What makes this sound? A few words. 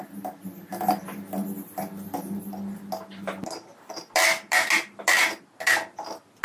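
metal parts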